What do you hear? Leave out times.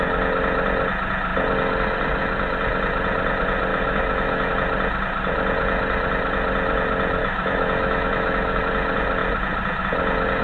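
Remote-control model truck running, heard from on board.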